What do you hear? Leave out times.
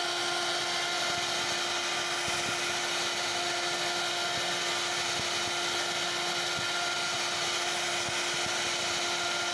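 CNC router spindle running at constant speed as its bit carves a floral relief into wood: a steady whine over a constant hiss.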